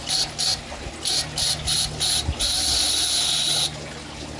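Aerosol carburetor cleaner sprayed through a thin extension straw into a small-engine carburetor's pilot (idle) jet passage to clear a blockage that makes the engine surge: a quick run of short hissing squirts, then one longer spray of over a second that stops about four seconds in.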